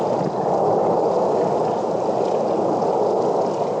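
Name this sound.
volcano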